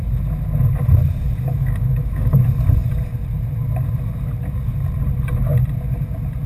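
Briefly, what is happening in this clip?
Fishing boat's engine running steadily under way.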